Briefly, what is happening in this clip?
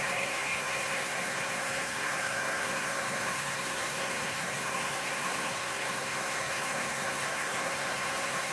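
Film projector running: a steady mechanical whir with a few faint steady tones.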